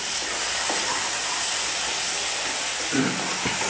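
Thick tomato-and-spice gravy sizzling in a kadhai as a steady hiss, with a few soft scrapes of a wooden spatula stirring it.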